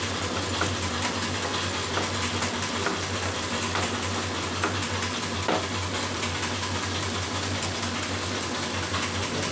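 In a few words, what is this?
spatula stirring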